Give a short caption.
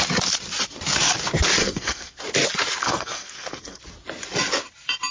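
Packaging being torn open and handled while a CNC engraver kit is unpacked: irregular tearing, scraping and rustling, in short uneven bursts.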